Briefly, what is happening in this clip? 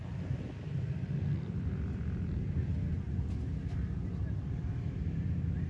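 Off-road vehicle engines running and revving as the rigs drive past on sand.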